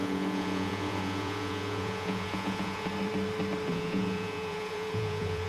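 Bosch plunge router running at speed with a steady whine, its bit cutting into red cedar.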